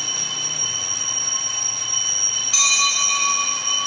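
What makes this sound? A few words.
altar bell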